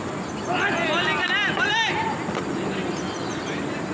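Players' raised voices calling out on a cricket field for about a second and a half, with a short sharp click among them, over steady open-air background noise.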